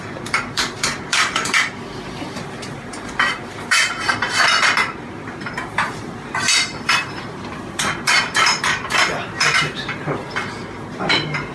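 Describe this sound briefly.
Galvanised steel support bars clanking and knocking against the metal clamp heads of rooftop equipment support legs as they are fitted, in irregular clinks and knocks of metal on metal.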